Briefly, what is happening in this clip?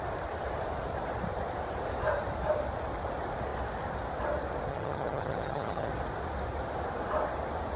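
Steady outdoor background noise.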